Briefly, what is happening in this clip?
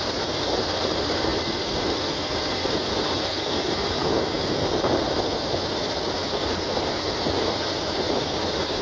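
Caterpillar 320D hydraulic excavator at work, its diesel engine and hydraulics running steadily under load as it digs and swings loads of dirt into a dump truck.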